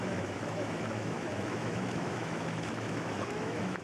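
Steady rushing hiss of waterpark water features running and spraying, with faint background voices of people. The rush dips suddenly near the end.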